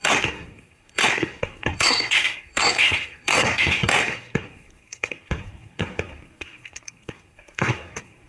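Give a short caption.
Pistol shots.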